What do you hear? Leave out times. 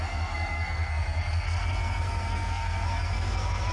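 EMD SD40-3 diesel-electric locomotive's turbocharged 16-cylinder engine running at low speed as it shoves three freight cars, a deep pulsing rumble with a faint high whine that rises slowly in pitch. It grows slightly louder as the locomotive approaches.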